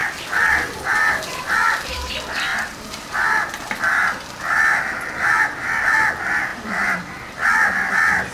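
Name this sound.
crow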